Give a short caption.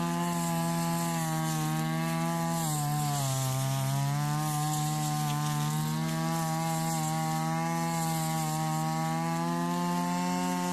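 Brush cutter engine running at high speed while its blade cuts through dense, overgrown grass and weeds.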